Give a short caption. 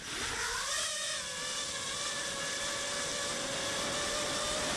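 FPV racing quadcopter's electric motors and propellers whining, heard through its onboard camera over a loud rushing of wind.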